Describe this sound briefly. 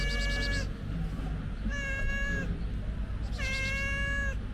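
A tabby-and-white cat meowing over and over.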